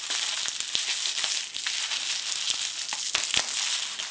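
Plastic bubble wrap crinkling and crackling in the hands as it is pulled off a jar, with many small sharp clicks.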